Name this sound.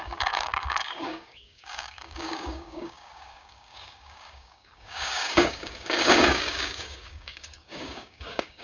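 spices pouring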